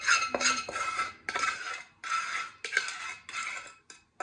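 Wooden spatula scraping the inside of a metal saucepan in about eight short strokes, the pan ringing with each stroke, as the last of the sweetened milk is scraped out.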